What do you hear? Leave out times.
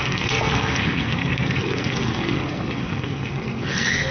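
Hot rice cooking water poured from a steel pot through a perforated stainless steel colander as boiled basmati rice is drained.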